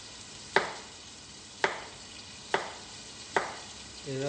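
Kitchen knife slicing a raw potato into rounds on a plastic cutting board: four sharp knocks of the blade hitting the board, about a second apart. Underneath, a steady sizzle of chicken frying in a covered pan.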